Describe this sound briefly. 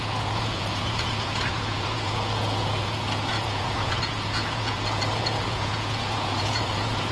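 White 4-270 four-wheel-drive tractor's Caterpillar 3208 V8 diesel running steadily under load while pulling a strip-till bar, a constant low hum with no change in engine speed.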